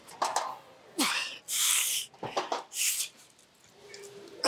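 Five or six sharp, forceful exhalations, some with a short grunt, from a man straining through dumbbell bicep curls, with a quieter pause a little after three seconds in.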